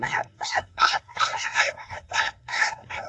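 Young German shepherd puppies whimpering and yelping in a rapid string of short, high-pitched cries, several a second, some of them overlapping.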